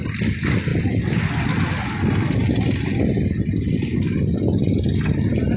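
Boat engine idling steadily, a low rough rumble.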